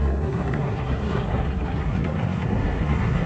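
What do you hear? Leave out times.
Hydraulic excavator digging a trench: diesel engine running under load with a steady low rumble, broken by a few sharp knocks from the bucket working the clay.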